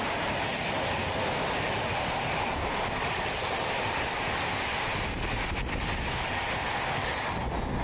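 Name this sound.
train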